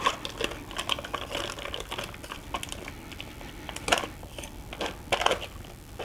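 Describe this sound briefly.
Foil wrapper of a block of cream cheese crinkling while a knife scrapes the soft cheese off it into a mixing bowl: a run of light, irregular scrapes and crinkles.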